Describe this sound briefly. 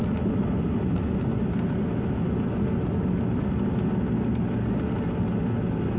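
Cabin noise of a jet airliner slowing on the runway just after touchdown: engine and airflow noise runs steady and low-pitched throughout.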